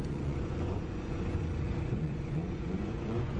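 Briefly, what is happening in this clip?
Car engines idling and being revved, heard from inside a car, with the engine note rising several times as cars pull away.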